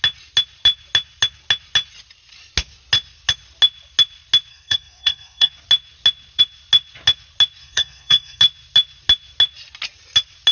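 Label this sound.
hammer on anvil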